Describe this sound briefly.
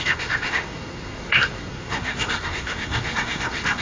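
Pentel Brush Sign Pen Twin marker's brush tip scribbling colour swatches on paper: faint, rapid scratchy strokes in several runs with short pauses between them.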